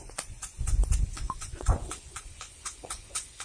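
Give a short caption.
Impact-type rain gun sprinkler spraying.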